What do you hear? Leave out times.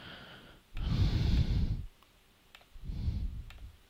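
A few sharp computer mouse clicks.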